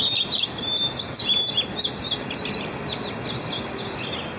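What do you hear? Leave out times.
Male indigo bunting singing.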